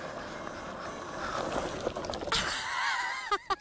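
Wind and tyre noise from an electric ATV ridden at speed on a rough track, with no engine sound. There is a sharp thump about two and a half seconds in, then the rider gasps and laughs near the end.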